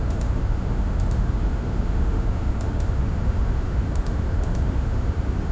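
Computer mouse clicking about five times, each click a quick press-and-release pair, over a steady low hum of background noise.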